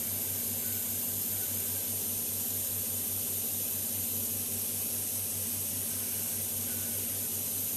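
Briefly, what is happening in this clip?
Steady loud hiss with a low hum underneath, unchanging throughout, typical of the CNC router's vacuum suction bed pump running.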